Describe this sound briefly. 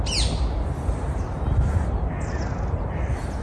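Birds calling, with crows cawing and several sharp high calls that fall steeply in pitch, over a steady low background rumble.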